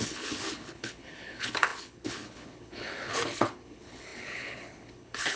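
Cardboard box being closed and set down on a wooden table, with items shifted around it: a handful of short knocks and light scrapes spread over a few seconds.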